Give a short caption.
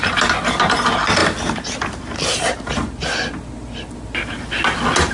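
Yellow Labrador panting.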